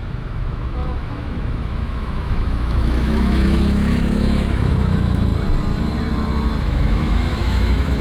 in the market, motorcycle, Vendors, Construction sound